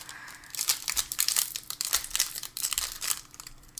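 Foil wrapper of a Donruss Optic football card pack crinkling as hands twist and tear it open. It is a quick, irregular crackling that starts about a second in and keeps going.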